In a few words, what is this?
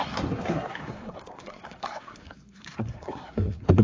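kayak paddle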